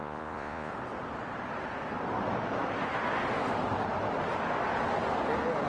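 Steady outdoor background roar like nearby street traffic, with a brief faint voice near the end.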